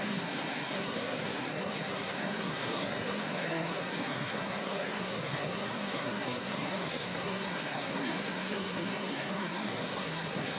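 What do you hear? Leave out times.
Fire engines' diesel engines running steadily with a low hum.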